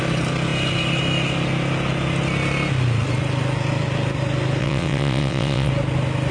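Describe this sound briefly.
Small motorcycle engine running steadily at close range, with street traffic around it.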